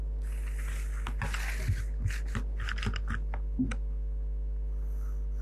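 Pencil scratching along drawing paper on a drafting board, followed by a string of light taps and clicks as the pencil and set square are set down and moved on the board.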